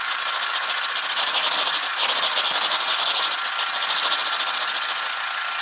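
Scratching of a seismograph pen drawing a trace across paper, a fast, fine rasp that grows louder in the middle and dips briefly a little over one and a half seconds in.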